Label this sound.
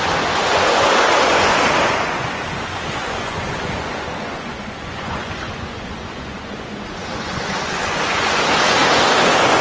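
waves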